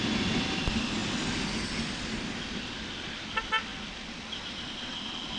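Honda TMX125 Alpha's single-cylinder four-stroke engine pulling away from a stoplight, its steady running mixed with wind and road noise. A vehicle horn gives two short beeps about three and a half seconds in.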